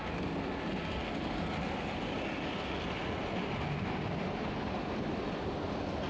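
Model railway train, a red locomotive hauling red-and-cream coaches, running along the track of the layout past the microphone, its sound a steady rolling rush that grows a little louder in the middle as it passes closest.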